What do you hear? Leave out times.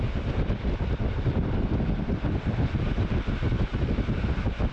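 Metre-gauge Rhaetian Railway train running along the line: a steady, unbroken mix of wheel-on-rail rumble and rushing air, with no distinct clacks or changes.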